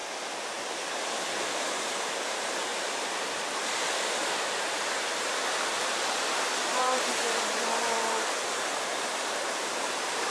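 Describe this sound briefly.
Small surf waves washing in over the sand at the water's edge.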